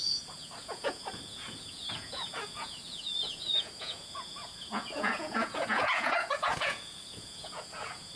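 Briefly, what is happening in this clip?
Free-ranging chickens clucking.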